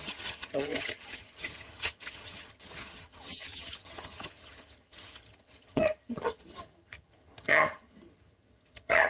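German Shepherd dog barking a few single times in the second half, after a quick run of repeated short, high-pitched chirps in the first half.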